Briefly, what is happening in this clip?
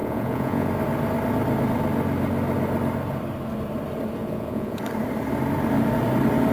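Mercedes-Benz Citaro facelift city bus's diesel engine running, its drone swelling and easing several times as the bus pulls away and slows.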